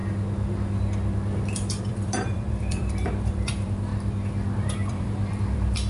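Metal spoon and chopsticks clinking against ceramic bowls and plates, a handful of separate light clicks, over a steady low hum.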